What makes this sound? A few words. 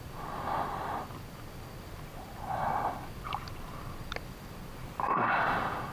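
water splashing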